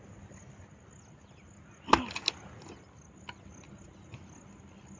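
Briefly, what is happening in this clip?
Axe chopping into a dry wooden log.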